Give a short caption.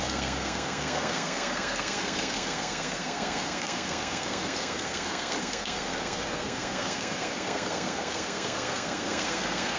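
Steady rain falling: an even hiss with a few scattered small ticks of drops.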